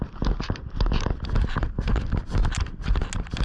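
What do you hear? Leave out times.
Footsteps crunching and scraping on a trail, a steady run of irregular crunches.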